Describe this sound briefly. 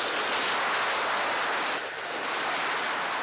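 Loud steady rush of airflow over a camera mounted on a model aircraft in flight.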